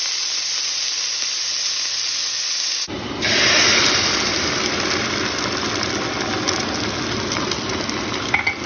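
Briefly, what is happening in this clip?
Frying sizzle.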